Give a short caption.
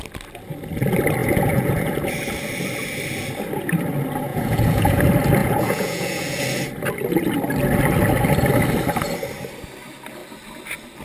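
A scuba diver breathing through a regulator underwater.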